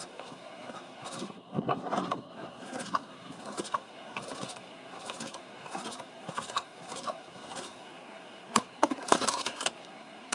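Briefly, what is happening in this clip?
Kitchen knife slicing raw pork on a wooden cutting board: a run of irregular knocks and taps of the blade against the board, a few louder strikes among them, over a steady background hum.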